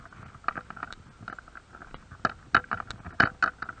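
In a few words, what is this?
footsteps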